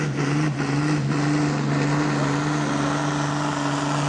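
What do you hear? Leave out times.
Truck's diesel engine running hard at steady, high revs as it pulls a weighted sled down the track, under a dense hiss of noise.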